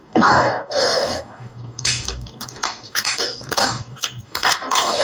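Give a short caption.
Soft eating sounds.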